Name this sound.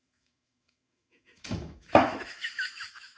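thud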